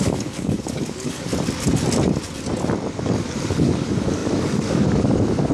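Steady rumble of a bicycle riding along a city street, with road and wind noise close to the handlebars and traffic around it.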